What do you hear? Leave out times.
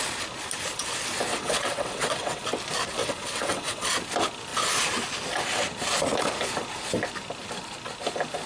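Scattered light clicks and rustling as hands fit a plastic MAP sensor onto its bracket and push its small vacuum hose onto the sensor's nipple.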